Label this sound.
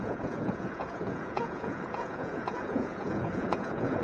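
bicycle ride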